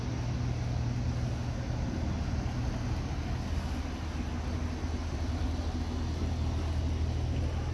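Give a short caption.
Small boat's engine running steadily under way.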